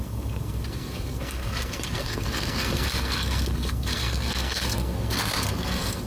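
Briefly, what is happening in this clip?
Butcher-paper sandwich wrapper crinkling and rustling in the hands.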